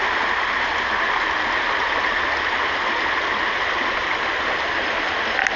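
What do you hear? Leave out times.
Shallow river water rushing over rocks in riffles, a steady rush with no break.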